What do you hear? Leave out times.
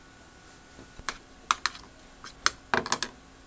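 Irregular sharp taps and clicks from hand-wrapping dumplings: the metal filling spatula knocking against the plate and work table, in little clusters of two or three, over a faint steady hum.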